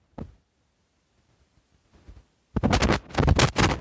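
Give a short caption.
Handling noise: irregular sharp knocks and clicks.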